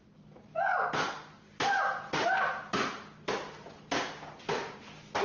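A quick run of about eight sharp slaps, roughly two every second, from magazines being swatted in a play fight.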